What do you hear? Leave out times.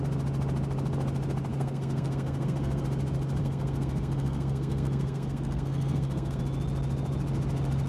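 Robinson R44 Raven II helicopter in flight, heard from inside the cabin: the steady drone of its rotor and six-cylinder Lycoming engine, with a faint high whine that slowly rises in pitch.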